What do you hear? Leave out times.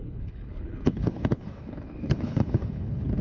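Fireworks salute bursting overhead.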